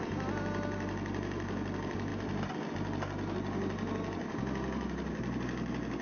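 Clay brick making machine running under its drive engine: a steady mechanical drone with a fast, even pulsing.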